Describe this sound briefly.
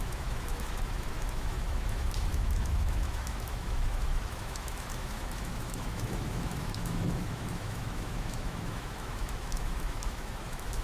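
Steady rain falling.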